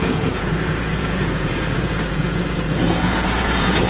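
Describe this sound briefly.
Compact tractor engine running steadily.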